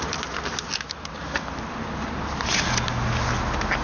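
A motor vehicle's engine running close by as a low steady hum, which swells about three seconds in, with a few light clicks scattered over it.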